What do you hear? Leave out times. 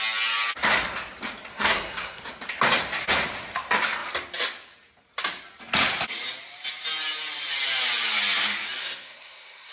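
A handheld power tool running in short spells on sheet-steel building siding, with many sharp knocks and rattles of the loose steel panels between.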